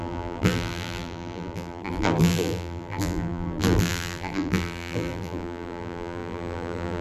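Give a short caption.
CNC vertical machining centre drilling a metal part: steady spindle and machine hum.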